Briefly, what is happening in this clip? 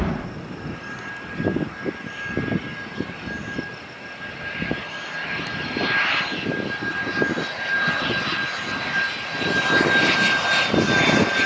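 A Boeing 717's two rear-mounted jet engines at takeoff power, loud and steady with whines that slowly fall in pitch as it rolls and climbs away.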